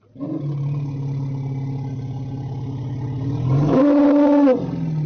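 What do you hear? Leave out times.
A deep, rough, drawn-out animal roar that pulses as it holds its pitch.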